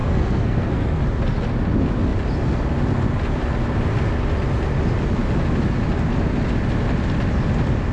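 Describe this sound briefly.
Steady wind and road noise from a moving vehicle, with wind rushing over the microphone.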